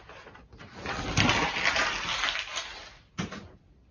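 Rustling and shuffling of a person getting up and moving close past the microphone, with a short knock about three and a half seconds in.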